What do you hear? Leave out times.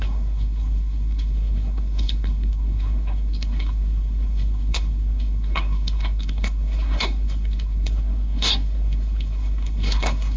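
Close-up mouth sounds of a person chewing rice and curry, with wet smacks and many small scattered clicks as fingers gather food on a stainless steel plate. A few sharper clicks stand out.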